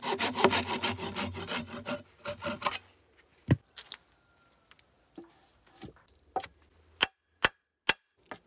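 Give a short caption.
A hand saw cutting through the top of a wooden stake, back-and-forth strokes in three runs.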